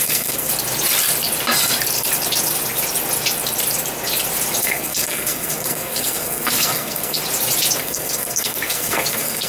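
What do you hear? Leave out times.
A thin stream of tap water falling steadily onto a wooden cutting board and splashing, with scattered sharp clicks and scrapes from a knife working over the sardines on the board.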